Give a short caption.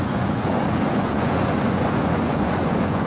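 Harley-Davidson Fat Boy's V-twin engine running steadily at road speed, mixed with wind rushing over the microphone.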